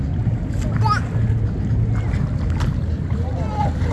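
Water splashing as a small child wades through shallow pool water, with short high-pitched cries about a second in and again near the end, over a steady low rumble.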